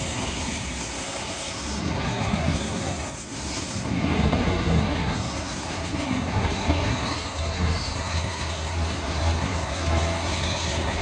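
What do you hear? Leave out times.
Wood lathe running with a steady low hum while a turning chisel cuts into the spinning wooden blank, a rough scraping, shaving sound that swells and eases as the tool works along the piece.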